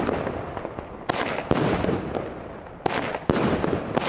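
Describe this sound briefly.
Tropic Little Star, a small 240 g consumer firework battery, firing its shots one after another.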